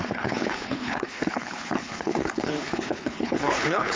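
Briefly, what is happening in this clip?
Footsteps crunching over thin, patchy snow, with the knocks and rubbing of a handheld camera carried while walking.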